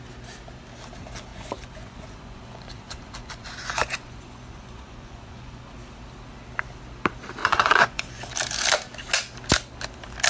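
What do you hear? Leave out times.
Rustling and light knocks of a leather camera case being handled and opened.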